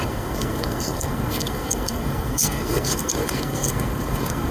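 Light scattered clicks and scrapes of a bare LCD display being worked off its pin header, over a steady low room hum. The two sharpest clicks come about two and a half and three and a half seconds in.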